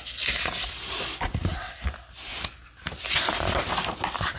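Paper page of a hardcover picture book being handled and turned: irregular rustling and crinkling with small sharp taps, busiest in the last second and a half.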